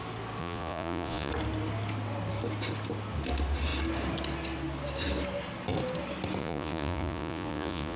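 Eating sounds: chewing with sharp clicks of fingers and food against a plate, the loudest cluster about five and a half seconds in, over a steady low hum.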